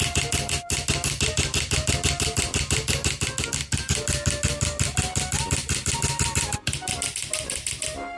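Jackhammer sound for toy demolition hammers: rapid, even hammering clicks, about a dozen a second, with faint stepping tones underneath. The hammering breaks off near the end.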